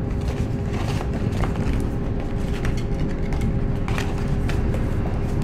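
Pages of a paperback manga volume being flipped and handled: faint, irregular paper rustles and light taps, over a faint steady hum.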